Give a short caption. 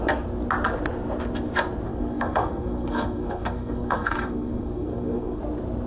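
Small pills, tablets and capsules, clicking and sliding on a wooden desk and a laptop as a hand moves them about.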